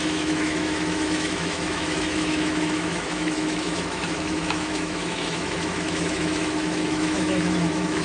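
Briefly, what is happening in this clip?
Sauce simmering in a pan on an induction cooktop: steady bubbling with fine crackles over a constant low hum from the cooktop.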